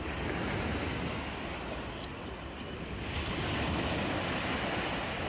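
Black Sea surf: small waves breaking and washing up the shore, swelling twice, the louder wash about four seconds in, with wind rumbling on the microphone.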